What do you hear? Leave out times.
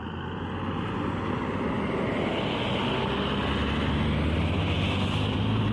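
Road traffic passing over a level crossing: cars and a motorcycle driving by, the tyre and engine noise growing steadily louder.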